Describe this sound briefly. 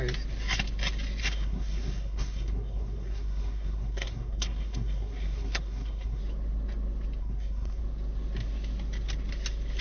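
Steady low rumble inside a stationary car's cabin, with scattered clicks and crackles of chopsticks and a plastic sushi tray while someone eats.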